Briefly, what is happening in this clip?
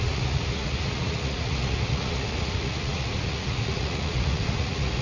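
Steady low drone of an underground metro station platform, a constant rumbling hum with a faint hiss over it and no distinct events.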